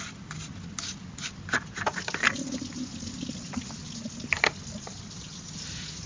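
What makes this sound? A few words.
draining coolant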